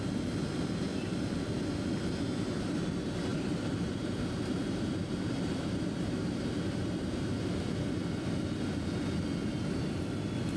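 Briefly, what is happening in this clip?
Jet airliner cabin noise on final approach: a steady low rush of engines and airflow with a high engine whine.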